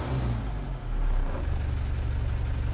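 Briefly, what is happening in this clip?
Cold start of a Mercedes-Benz 608D's four-cylinder diesel engine.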